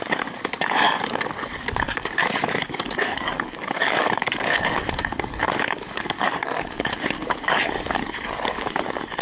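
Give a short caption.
Long touring-skate blades hissing and scraping over natural lake ice in repeated strokes, with sharp clicks of pole tips striking the ice.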